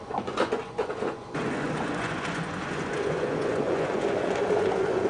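A few light clicks and taps as an N gauge coach is set onto the track, then, from about a second in, the steady running sound of an N gauge model train, its small locomotive and coaches rolling on the track, growing slightly louder.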